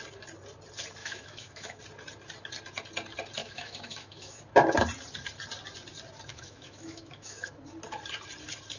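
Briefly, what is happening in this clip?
Fingers rubbing and scraping ghee and powdered sugar together in a stainless-steel bowl, a steady run of soft scrapes against the metal.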